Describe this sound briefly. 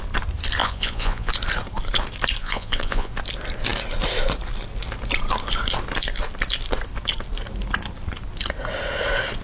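Close-miked crackling and crunching of shrimp shells as whole shrimp are peeled by hand and chewed shell-on.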